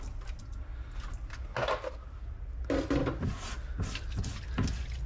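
A few sharp knocks and clinks of metal bike parts and tools being handled on a workbench, spaced a second or so apart, over a steady low hum.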